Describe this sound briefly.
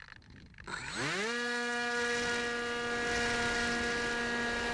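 Electric motor and propeller of a Dynam Hawk Sky RC plane, heard close up through its onboard camera.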